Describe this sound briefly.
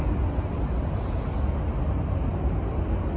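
Steady low rumble of distant road traffic, with wind buffeting the microphone.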